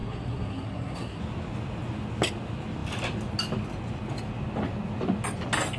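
Scattered light clinks and taps of tableware (bowls, plates and chopsticks) on a dining table, irregular and growing busier over the second half, the sharpest one near the end, over a steady low hum.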